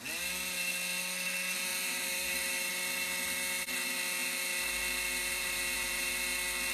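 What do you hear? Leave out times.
Small DC motor taken from an old drill, switched on from a battery pack.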